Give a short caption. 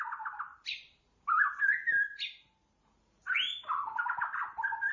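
White-rumped shama (murai batu) singing: long, varied phrases of rapid repeated whistled and chattering notes.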